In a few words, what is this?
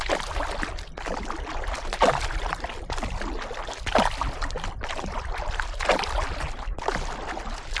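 paddle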